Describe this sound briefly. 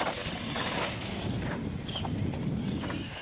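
Radio-controlled monster trucks racing on concrete: their motors whine up and down in pitch as they accelerate and slow, with a few sharp knocks as trucks hit and land off the ramps.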